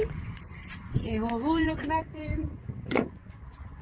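A woman's voice making brief wordless sounds, with scattered light metallic clinks and clicks and one sharper click about three seconds in.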